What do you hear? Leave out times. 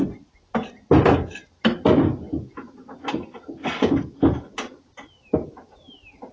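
Irregular knocks and clatters of camp gear being handled: a plastic bin set down on a pickup tailgate and a small gas bottle taken out and hooked up to a slide-out camp cooker.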